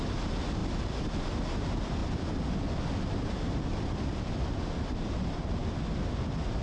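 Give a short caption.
Steady wind rushing over the microphone of a car-mounted camera while driving, with low road noise underneath.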